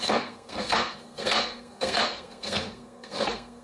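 Kitchen knife slicing an onion into thin slivers on a wooden cutting board: a steady run of cuts, about three every two seconds, each a short crunching slice through the onion ending in a knock of the blade on the board.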